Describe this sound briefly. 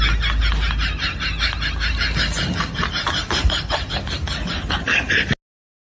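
High-pitched laughter.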